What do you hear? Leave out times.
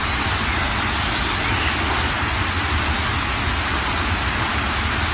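Steady rain falling, an even hiss with a low rumble underneath.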